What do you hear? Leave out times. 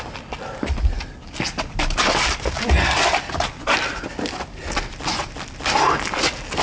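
Bare-knuckle boxing at close range: irregular sharp smacks and thuds of punches and blocks, mixed with feet scuffing on the ground.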